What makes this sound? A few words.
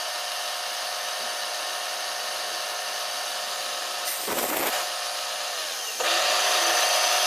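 milling machine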